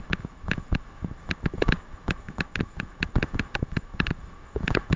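A wheeled dog-racing rig rattling and knocking as it jolts over a rutted dirt track: irregular sharp clicks, several a second, varying in loudness.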